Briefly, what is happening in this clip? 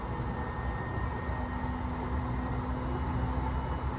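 Running noise heard inside a JR East E721 series AC electric multiple-unit train at speed.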